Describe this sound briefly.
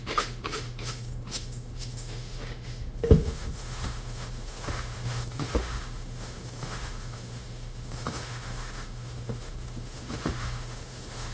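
A hand in a plastic glove tossing and squeezing shredded bellflower root with chili flakes and seasoning in a stainless steel bowl: a steady wet squishing and rustling, with a few sharp knocks against the bowl.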